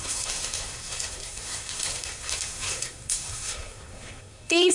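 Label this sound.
plastic bag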